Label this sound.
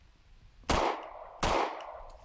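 gunshot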